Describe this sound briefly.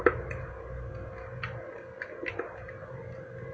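Batter being stirred by hand with a utensil in a small container, giving irregular light clicks and knocks against its side.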